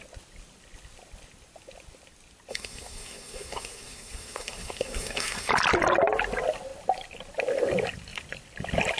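Shallow seawater sloshing and gurgling: faint for the first few seconds, then a loud splash about six seconds in, followed by two shorter sloshes near the end.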